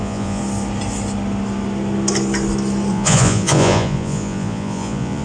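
A low steady hum, then two sharp clattering knocks about half a second apart, the second louder, as the microwaved pizza is taken out and handled on its plate.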